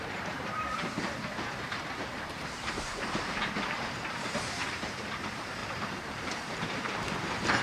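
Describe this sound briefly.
Garratt steam locomotive moving slowly past.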